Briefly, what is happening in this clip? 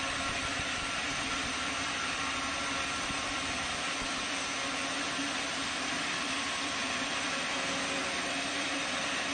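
Band sawmill running steadily, its motor and band blade making a continuous machine noise.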